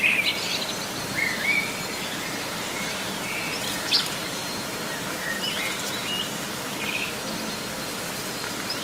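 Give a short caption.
Small birds chirping in short clusters of calls, on and off, over a steady outdoor background hiss.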